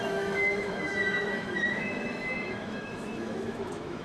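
JR West 225 series electric train moving slowly along the platform, with steady high-pitched squealing and whine from its wheels and running gear that dies away about two and a half to three and a half seconds in.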